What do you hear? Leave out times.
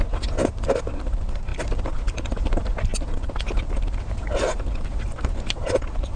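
Close-miked eating sounds: wet chewing, lip smacks and irregular clicky mouth noises from a person eating soft food in broth with chopsticks, over a steady low hum.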